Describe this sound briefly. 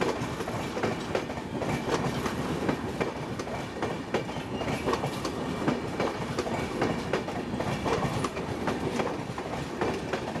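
Rajdhani Express LHB passenger coaches rolling past, the wheels clattering over rail joints over a steady rumble.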